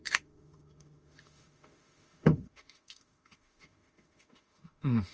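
A person eating with chopsticks: a few sharp clicks and mouth noises, then two short hums that fall in pitch, about 2.3 and 5 seconds in, as a sign of enjoying the food.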